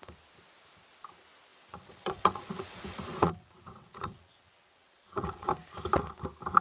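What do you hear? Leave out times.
Clusters of light knocks and clicks from fishing gear being handled aboard a plastic kayak, coming in three bursts. A faint, steady, high-pitched whine runs underneath.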